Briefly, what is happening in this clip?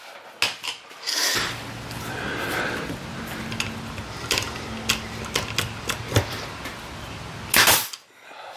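Pneumatic nail gun firing nails into pressure-treated wood boards.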